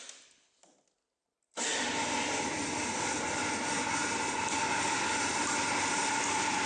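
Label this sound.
scooter engine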